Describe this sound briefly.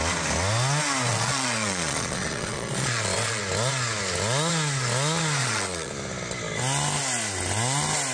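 Two-stroke chainsaw cutting wood.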